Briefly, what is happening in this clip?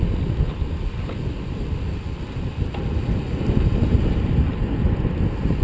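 Wind buffeting the microphone of a bicycle-mounted camera on a fast road-bike descent.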